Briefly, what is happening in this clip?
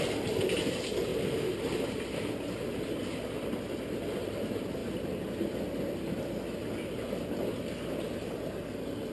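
Yeasted moonshine wash pouring steadily from a plastic bucket through a funnel into a water-cooler jug (the fermentation vessel), splashing and gurgling.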